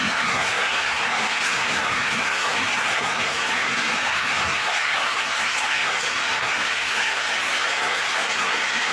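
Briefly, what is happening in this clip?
Talakitok (trevally) fish deep-frying in a wok of hot oil, with a steady, even sizzle that does not let up.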